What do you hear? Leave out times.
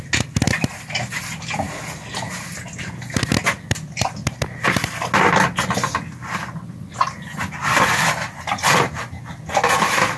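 A boxer–pit bull mix dog eating out of a bowl: irregular wet chewing and mouth smacks, with scattered sharp clicks.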